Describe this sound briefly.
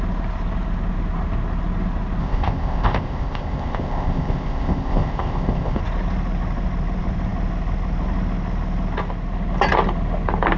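A sailing yacht's inboard engine running steadily with a low hum as the boat motors up to a mooring.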